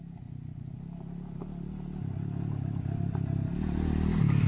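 Motorcycle engine running as the bike rides toward the listener on a dirt track, growing steadily louder as it approaches, with a few small clicks along the way. The sound cuts off abruptly near the end.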